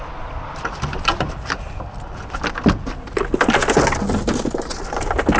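Cast net being hauled onto a boat deck: a dense, irregular run of taps and slaps as the weighted net and wet, flopping fish land on the deck.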